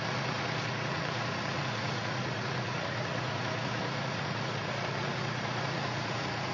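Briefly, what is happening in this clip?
Fire engine's diesel engine running steadily, a constant low drone under a dense wash of noise.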